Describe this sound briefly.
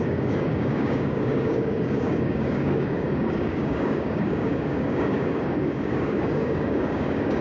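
Freight cars of a manifest train rolling past at steady speed: a loud, steady rumble of steel wheels on rail.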